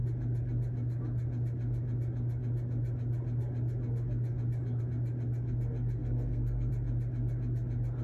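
Steady low background hum over a faint even hiss.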